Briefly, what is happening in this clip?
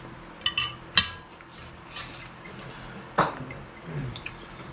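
Cutlery clinking and scraping on dinner plates as people eat: many short, irregular clinks scattered throughout, over a faint steady hum.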